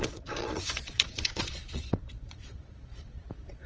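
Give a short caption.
Sheet of origami paper being folded and creased by hand, with faint crisp rustles and small clicks of the paper against the table.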